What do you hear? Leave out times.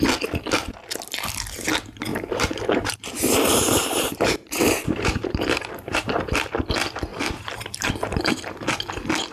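Mukbang eating sounds: a man slurping and chewing mouthfuls of black-bean-sauce noodles, with wet smacking and crunching clicks in quick succession.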